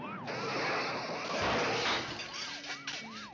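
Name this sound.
police siren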